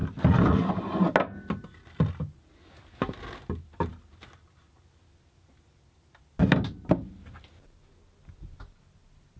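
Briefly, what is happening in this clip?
Wooden cabin fittings being handled.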